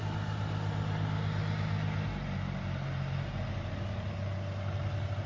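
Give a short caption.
Diesel engines of a Kubota DC-68G crawler combine harvester and a John Deere 4WD tractor running steadily under load as the harvester tows the mud-stuck tractor and its loaded trolley.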